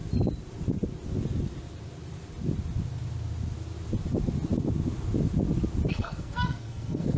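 Wind buffeting the microphone in uneven gusts, a low rumble. A short high honking call comes about six seconds in.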